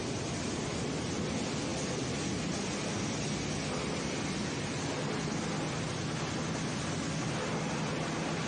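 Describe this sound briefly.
Plastic woven bag crushing and washing line running: a loud, even din of motors and water churning shredded plastic flakes in the washer tank, with a steady low hum underneath.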